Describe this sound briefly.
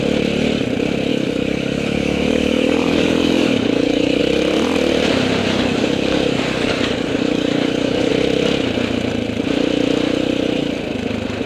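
Off-road trail motorcycle engine running under way, its revs rising and falling with the throttle.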